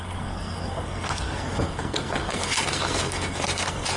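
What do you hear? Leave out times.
Soft rustling and small crinkling sounds of food being handled and eaten, over a faint low room hum.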